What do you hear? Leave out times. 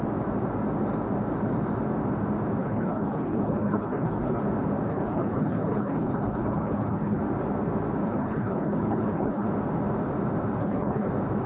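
Airliner cabin noise at cruise: a steady, even rush of engine and airflow noise through the fuselage with a faint steady hum.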